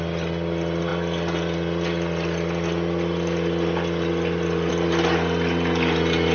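Ventrac compact tractor with a power rake attachment running steadily, its engine drone holding one pitch while the rake drum churns through driveway gravel, growing slightly louder near the end.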